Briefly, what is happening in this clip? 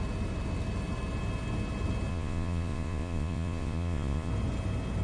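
Aircraft engine and airflow noise heard inside the cabin in flight: a steady, loud low drone with a few faint steady whining tones above it.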